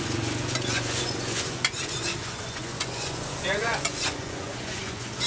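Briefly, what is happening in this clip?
Metal spatula and blade clicking and scraping on a flat-top steel griddle as an egg wrap is folded around a burger, over a light sizzle.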